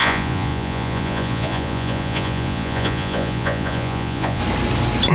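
Steel hex key (Allen wrench) working in socket-head screws as they are snugged down: two sharp metal clicks near the start, then faint scattered ticks over low room hum. A louder brief sound comes just before the end.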